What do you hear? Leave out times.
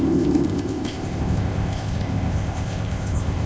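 Vehicle engine idling, a steady low hum.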